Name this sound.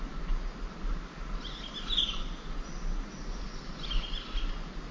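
bird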